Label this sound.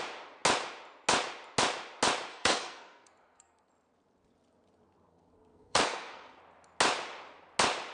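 pistol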